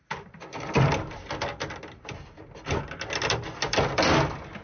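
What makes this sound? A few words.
handling noise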